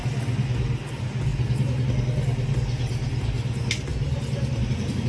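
A steady low hum like an idling engine or motor, growing a little fuller near the end, with a few light knife taps on a plastic cutting board as a tomato is cut.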